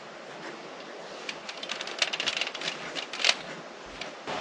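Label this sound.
clicks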